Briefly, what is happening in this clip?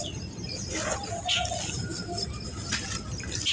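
Dry clods of sandy red dirt crumbling in the hands.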